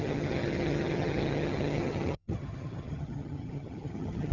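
Strong wind buffeting the phone's microphone, a steady rumbling rush. It drops out for an instant about two and a half seconds in, then comes back quieter.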